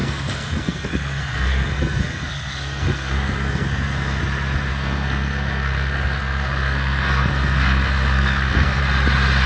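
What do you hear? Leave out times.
Heavy earthmoving machine's diesel engine running at a steady pitch, with scattered knocks.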